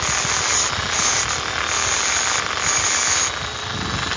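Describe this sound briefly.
Handheld rotary tool running at high speed, its whine dipping and rising a little as an abrasive polishing point grinds on a white copper ring.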